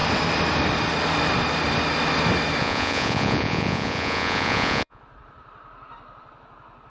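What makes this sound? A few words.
motorcycle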